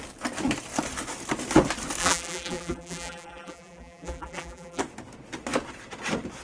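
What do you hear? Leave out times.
Plastic shrink wrap crinkling and tearing as it is peeled off a cardboard box, with irregular clicks and knocks as the box is handled.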